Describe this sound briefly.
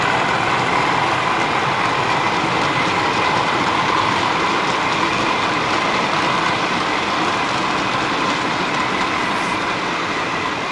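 OO gauge model trains running on the layout: the wheels of a passing rake of wagons rumble and clatter over the track.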